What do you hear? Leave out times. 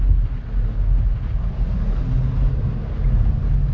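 Wind rumbling on the microphone of a bike-mounted GoPro while the bicycle rides over snow-covered pavement, a steady low buffeting.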